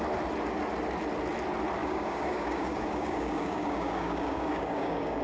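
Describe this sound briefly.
The V8 engines of a pack of NASCAR Cup stock cars racing past, a loud, steady drone with no let-up.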